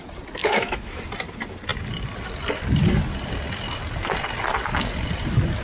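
Steintrikes Wild One recumbent trike being pedalled along a snowy road, with irregular clicks and knocks from the moving trike over a low, uneven rumble.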